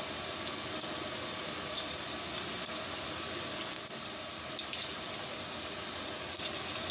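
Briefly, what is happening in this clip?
Battered chicken skin deep-frying in a pan of hot oil: a steady sizzle with scattered sharp crackles and pops.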